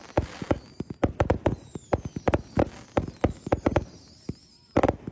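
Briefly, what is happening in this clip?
Aerial fireworks bursting overhead in quick succession: a dense run of sharp bangs and crackling.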